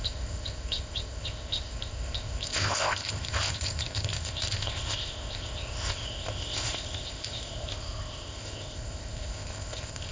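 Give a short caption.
Birds calling over a low steady hum.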